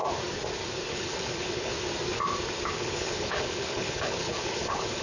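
Wooden spoon scraping thick hot chocolate out of a metal saucepan into a mug: a handful of short, light scrapes and taps over a steady faint hiss.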